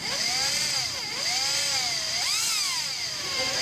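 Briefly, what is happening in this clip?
Electric drill boring through a truck brake lining.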